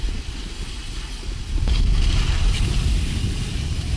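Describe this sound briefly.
Wind rumbling over the microphone as a cross-country skier glides downhill.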